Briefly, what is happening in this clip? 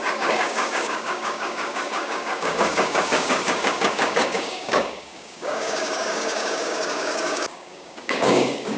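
Industrial meat slicer running and cutting a frozen pork block.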